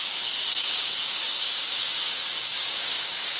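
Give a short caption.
Plasma cutter cutting through diamond-plate steel: a loud, steady hiss of the arc and its air jet.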